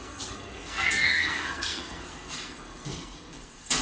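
Express Evans passenger lift, its car doors closing after the ground-floor button is pressed: a high, slightly falling squeal lasting under a second about a second in, then a soft low knock near the end.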